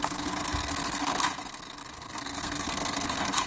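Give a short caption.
Gamewell fire alarm call box and punch register working as an alarm is sent.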